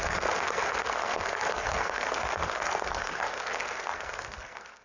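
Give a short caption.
An audience applauding, a dense patter of many hands clapping.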